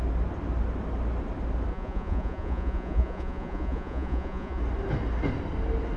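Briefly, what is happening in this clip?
Electric commuter train running on the rails, heard from inside the driver's cab.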